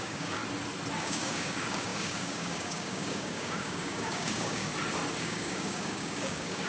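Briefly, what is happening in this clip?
Automatic rigid box making machine running: a steady mechanical hum and clatter from its rollers and feed mechanism.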